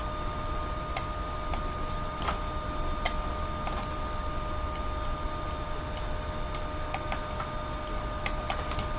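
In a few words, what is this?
computer mouse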